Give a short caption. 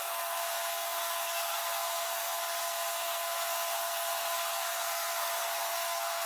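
Robinson light helicopter in flight, heard from inside the cabin: a steady high whine of several tones over an even rush of noise.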